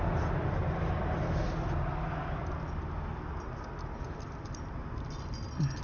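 Climbing rack of cams and carabiners clinking and jangling on the harness as the climber moves in the crack. The clinking starts about a third of the way in and is busiest near the end, over a steady rushing noise.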